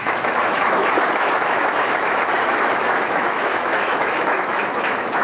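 Audience applauding. The applause starts suddenly, holds steady and thins out near the end.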